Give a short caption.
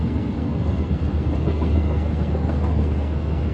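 MR-class diesel multiple unit running along the line: a steady low drone of the running train, with a few sharp clicks of the wheels over the track.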